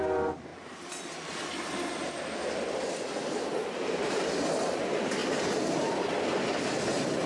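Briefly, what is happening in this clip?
Nathan K3H three-chime air horn on CN C40-8M 2414 sounding for a crossing.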